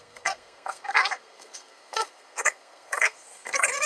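Film dialogue played back greatly sped up. The voices come out as short, very high-pitched, squeaky chirps, too fast to make out words, and they crowd together near the end.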